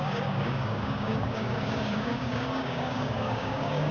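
Several banger racing cars' engines running at once, their pitch shifting up and down over a steady haze of noise.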